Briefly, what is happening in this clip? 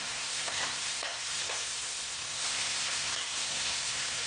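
Chopped onions and tomatoes frying in oil in a metal kadhai, a steady sizzle, while a metal spatula stirs and scrapes the pan with scattered clicks.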